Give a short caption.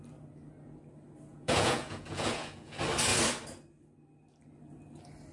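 Thick mutton curry being poured from a karahi into a glass serving dish.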